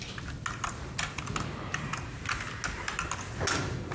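Computer keyboard being typed on: irregular key clicks at a few a second. A louder sound comes about three and a half seconds in.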